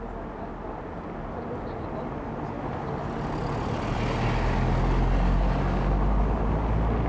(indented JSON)
{
  "title": "Berlin: Vermessungspunkt Maybachufer / Bürknerstraße - Klangvermessung Kreuzkölln ::: 03.06.2011 ::: 01:57",
  "date": "2011-06-03 01:57:00",
  "latitude": "52.49",
  "longitude": "13.43",
  "altitude": "39",
  "timezone": "Europe/Berlin"
}